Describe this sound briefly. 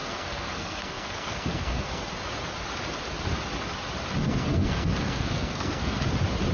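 Steady rain with thunder.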